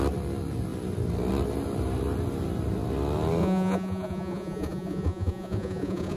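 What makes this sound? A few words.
motorcycle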